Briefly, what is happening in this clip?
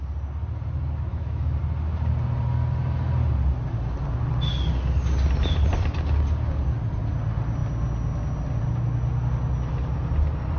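Scania N94UD double-decker bus's nine-litre five-cylinder diesel engine pulling the bus along, heard from inside the passenger saloon, its low note shifting a few times as the bus changes speed.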